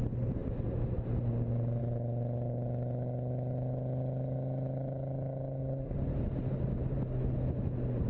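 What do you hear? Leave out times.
Exhaust of a Mk2 Ford Focus RS with a turbocharged 2.5-litre five-cylinder, running through a full Milltek exhaust with no silencers and a sports catalyst, heard at the tail while driving.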